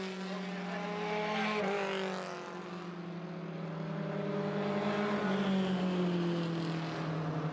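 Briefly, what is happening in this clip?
Roadrunner-class stock cars racing on a short oval, several engines running hard.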